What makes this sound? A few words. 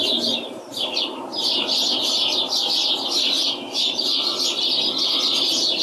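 birds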